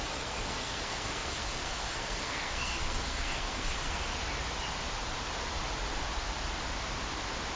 Willy-Brandt-Ring, Worms, Deutschland - Jüdischer Friedhof Heiliger Sand, Worms
Größter jüd. Freidhof in Europa. Zuggeräusche, Wind, Vogelstimmen.